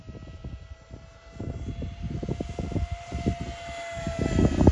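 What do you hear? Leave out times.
Arrows Hobby Marlin 64 mm electric ducted-fan jet model flying past.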